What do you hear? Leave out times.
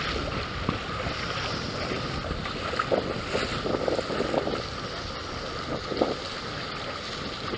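Wind buffeting the microphone over shallow open water, with light, irregular splashing of feet wading through ankle-deep water.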